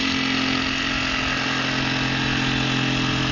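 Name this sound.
jigsaw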